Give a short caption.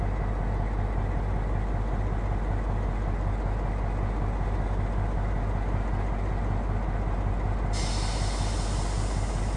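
Green Cargo T44 diesel-electric shunting locomotive working.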